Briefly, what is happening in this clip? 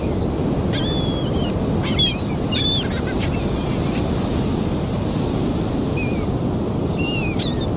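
Wind buffeting the microphone over breaking surf, with gulls flying overhead and giving short, high calls in scattered bursts.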